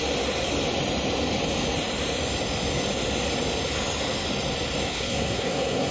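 Oxy-fuel brazing torch with a rosebud tip burning with a steady hiss, heating a copper refrigerant line joint for brazing.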